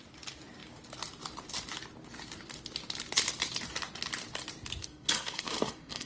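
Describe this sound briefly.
Foil wrapper of a baseball trading-card pack crinkling and tearing as it is ripped open by hand, in a string of crackly rustles.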